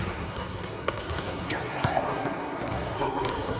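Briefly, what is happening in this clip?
Basketballs bouncing on a hardwood gym floor.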